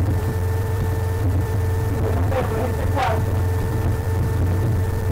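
Loud, steady electrical hum: a strong low buzz with thin higher overtones above it, with no change in level. This is interference picked up by a computer's sound input. A brief higher-pitched sound passes about halfway through.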